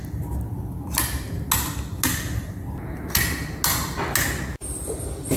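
Six sharp clicks or knocks in two groups of three, about half a second apart within each group.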